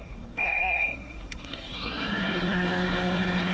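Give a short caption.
iRobot Roomba 960 robot vacuum gives three short beeps.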